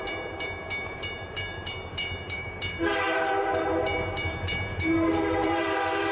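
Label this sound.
train horn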